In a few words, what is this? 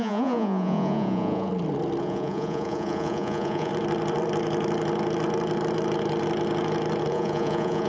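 motorcycle engine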